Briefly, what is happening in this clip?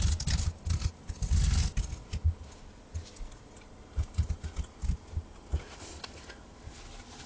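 Typing on a computer keyboard.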